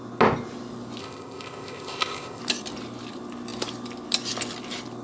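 Wire whisk working milk into thick mashed potatoes in a stainless steel saucepan, its wires clicking against the pot's sides now and then, with a squelchy stirring sound. A single sharp knock, the loudest sound, comes just under half a second in. A steady low hum runs underneath.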